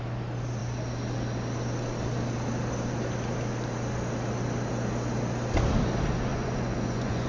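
Steady background hum and hiss with no speech, and a faint high whine that comes in about half a second in. There is a single soft knock about five and a half seconds in.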